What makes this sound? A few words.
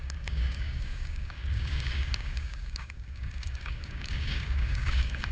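skiing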